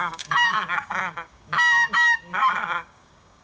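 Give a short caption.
Graylag goose long-reed call blown by mouth, imitating graylag geese.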